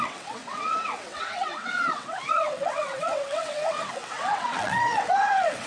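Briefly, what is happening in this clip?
A group of bathers shouting and whooping in high voices.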